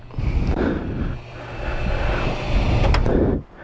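Gasoline running from a pump nozzle into a Honda GoldWing's fuel tank: a steady rush that stops shortly before the end, with a sharp click about three seconds in.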